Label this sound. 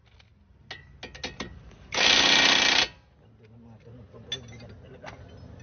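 impact wrench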